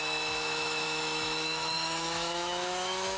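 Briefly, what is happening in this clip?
Race car heard from inside the cockpit, its engine running under the loud whine of straight-cut transmission gears.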